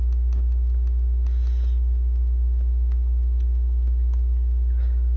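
Steady low electrical hum on the microphone line, with a few faint clicks scattered through and a short hiss about a second in.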